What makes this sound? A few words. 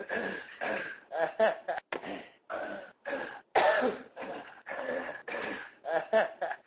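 throat clearing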